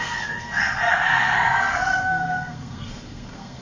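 A rooster crowing once: one long call of about two seconds that falls slightly in pitch and fades out.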